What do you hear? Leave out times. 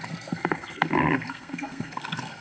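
Water rushing and gurgling around an underwater camera carried along by a moving boat, in uneven surges.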